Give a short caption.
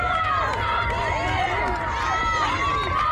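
A single sharp crack of a softball bat hitting the ball.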